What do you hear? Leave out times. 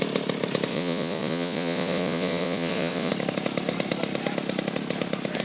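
Gasoline two-stroke engine and propeller of a radio-controlled Pitts Special model biplane running steadily. It fades as the plane moves away down the runway.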